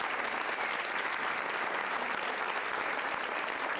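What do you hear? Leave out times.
Theatre audience applauding, a dense, steady clapping of many hands.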